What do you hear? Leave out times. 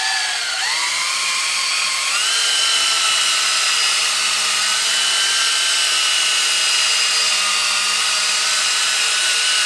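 Cordless drill spinning a foam buffing pad against fiberglass.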